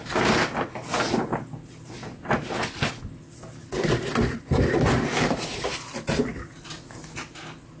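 Paper rustling and crackling as folded instruction sheets are unfolded and handled, in short irregular rustles, loudest about four and a half seconds in.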